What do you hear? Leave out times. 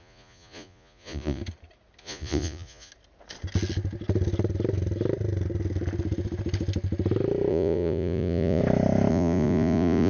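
125 cc pit bike's single-cylinder engine: a few short bursts.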